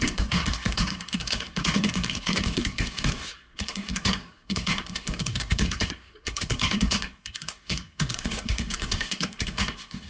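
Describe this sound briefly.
Typing on a Keychron K3 low-profile mechanical keyboard with red linear switches.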